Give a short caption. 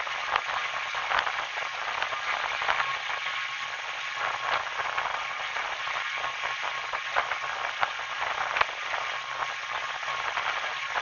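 Pen and coloured pencil scratching on paper.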